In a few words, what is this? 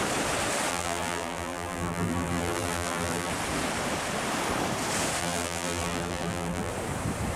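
ocean waves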